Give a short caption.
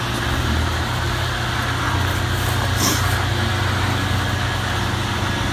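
A steady low hum of a motor or engine running, with a few faint ticks.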